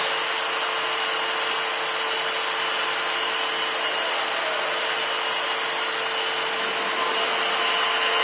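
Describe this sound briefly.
High-speed wheel spindle of a 1990 NOVA CNC grinder running with a steady whine over a hiss, turning a small grinding wheel.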